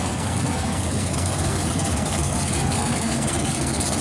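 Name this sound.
car engine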